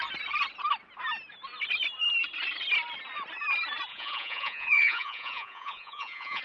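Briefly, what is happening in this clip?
A flock of birds calling.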